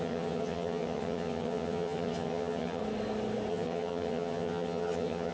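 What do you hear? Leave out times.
Steady electric hum of a running kitchen appliance, with a few faint, light clicks scattered through it.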